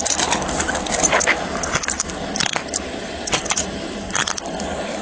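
Metal handcuffs being put on a person's wrists behind her back: a series of sharp metal clicks and rattles in several short clusters as the cuffs are handled and ratcheted shut.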